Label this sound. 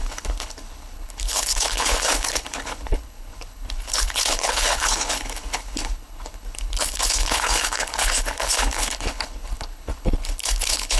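card pack wrapper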